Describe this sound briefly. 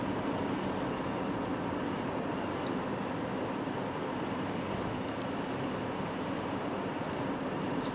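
Steady road and engine noise heard inside the cabin of a moving car, with a few faint clicks.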